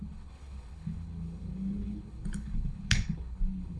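Computer mouse clicks over a steady low hum: two faint clicks about two and a half seconds in, then one sharp click a little after three seconds.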